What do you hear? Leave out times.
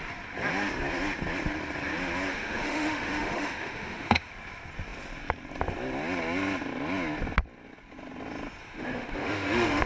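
Off-road dirt bike engine heard from a GoPro worn by the rider, revving up in several long climbs and cutting off sharply between them as the bike accelerates and shuts off along a rough trail. Rattles and knocks from the bike come through.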